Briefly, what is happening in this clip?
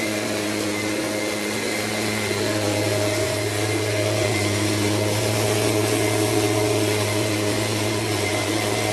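A steady machine drone: a motor running continuously with a strong low hum and a few fixed higher-pitched tones over a hiss.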